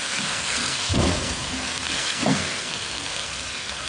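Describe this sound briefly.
Long beans and scrambled egg sizzling steadily in a wok with a little water just added, the spatula scraping and knocking against the pan now and then.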